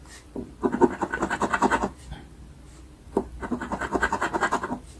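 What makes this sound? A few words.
scratch-off ticket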